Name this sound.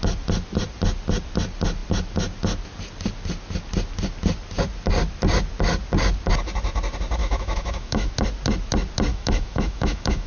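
pencil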